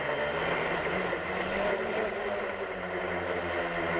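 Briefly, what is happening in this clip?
DJI Phantom quadcopter's four motors and propellers buzzing close to the on-board camera.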